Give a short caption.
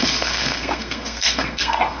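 Close-miked chewing and mouth smacking of someone eating a mouthful of geotjeori kimchi, with scattered light clicks of chopsticks and a spoon against bowls.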